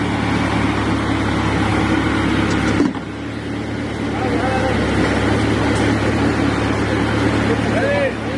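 A heavy engine running steadily with a low drone, and people's voices calling over it. The sound breaks off abruptly about three seconds in, then the same drone carries on.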